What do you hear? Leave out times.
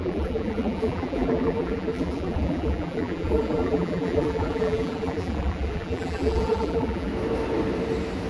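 Kintetsu 80000 series Hinotori limited express electric train running into an underground station platform. Its wheels rumble on the rails, with a steady high-pitched whine held throughout, and the sound echoes around the enclosed station.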